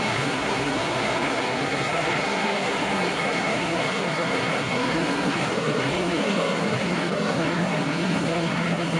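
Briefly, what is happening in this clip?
Ramp noise during an Airbus A320 pushback: the airliner's steady jet whine and rush, with the pushback tug's engine rumbling underneath and shifting in pitch a few times.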